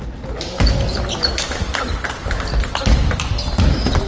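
Table tennis play in a hall: irregular sharp knocks of the ball off bats and table, some with heavier thuds, and a few short high squeaks.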